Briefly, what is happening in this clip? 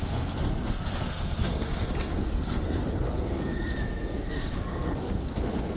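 Heavy Caterpillar earthmoving diesels, a 630B scraper and D7E pusher dozer, running steadily under load.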